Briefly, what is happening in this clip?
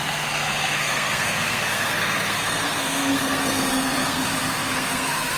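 Steam hissing steadily up the stack of a fired coal-and-wood fire-tube boiler, the blower ring jetting steam to force draft through the fire, with a low steady hum beneath.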